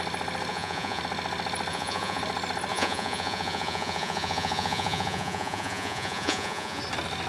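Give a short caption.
Caterpillar E140 hydraulic excavator's diesel engine running steadily, pulling harder several times as the boom and bucket dig into the soil. A few sharp knocks stand out over it.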